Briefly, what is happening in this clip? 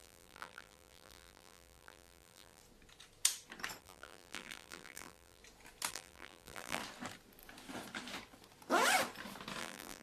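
Zippers on a PK-34V insulated food delivery backpack being pulled in quick strokes, mixed with fabric rustling as the bag is handled.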